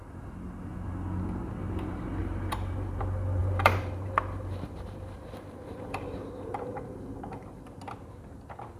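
Scattered light clicks and taps of hands and tools working on a motorcycle's front fork, the sharpest about three and a half seconds in, over a low steady hum that fades out about halfway through.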